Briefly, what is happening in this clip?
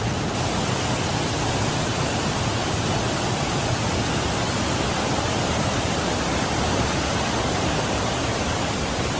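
Waterfall rushing steadily: an unbroken, even wash of falling water.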